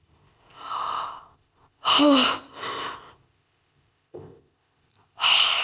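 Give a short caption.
A woman's pained breathing: about six sharp, hissing breaths in and out.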